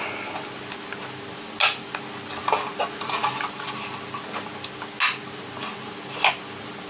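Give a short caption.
Irregular sharp clicks and small snaps of a hobby knife prying and scraping at hard plastic model-kit parts.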